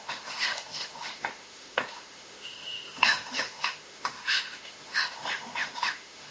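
Metal spoon stirring thick semolina and curd batter in a glass bowl: faint, irregular clicks and wet scrapes, a few a second.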